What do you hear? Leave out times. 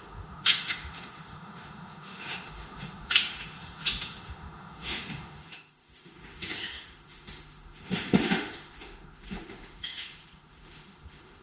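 Metal hand tools clinking and tapping against the Hall Scott engine's steel valve gear.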